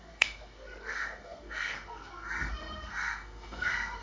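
A sharp click about half a second in, then a crow cawing five times at an even pace.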